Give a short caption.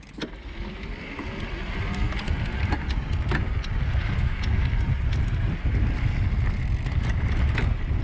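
Electric mountain bike with a Yamaha PW-X mid-drive motor setting off under pedalling in the highest assist level.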